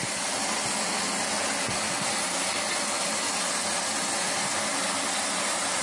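Triton electric shower running, a steady hiss of water spraying. Its pressure relief valve has operated, so water is also ejected from the bottom of the unit instead of all going to the head.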